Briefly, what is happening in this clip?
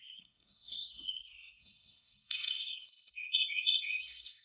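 Brown-chested jungle flycatcher singing.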